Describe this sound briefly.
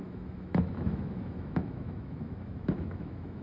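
Aerial fireworks shells bursting.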